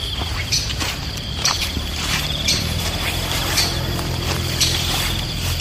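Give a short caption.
Insects trilling steadily at a high pitch in the early-morning countryside, with faint bird calls.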